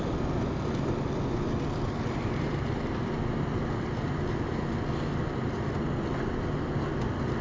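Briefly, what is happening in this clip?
Steady low machine hum.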